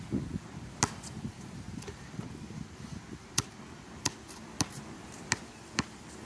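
Basketball bouncing on a hard court: one sharp bounce about half a second in, then a run of five bounces roughly half a second apart in the second half as the ball is dribbled.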